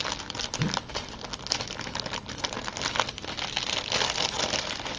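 Small plastic bags of diamond painting drills crinkling as they are handled and sorted. A brief falling voice sound near the end.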